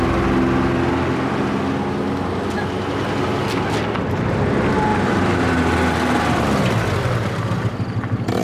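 A car engine running as the car drives along a street, with a few sharp clicks near the end.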